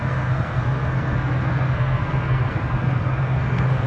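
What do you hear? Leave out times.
Twin CFM56 jet engines of an Airbus A319-112 airliner on final approach, a steady drone of broad rushing noise over a strong low hum.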